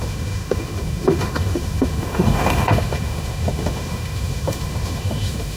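Scattered light clicks, knocks and rattles of a folding wire-mesh crab trap being handled, with a brief busier cluster about halfway through. Faint short bird chirps sound now and then.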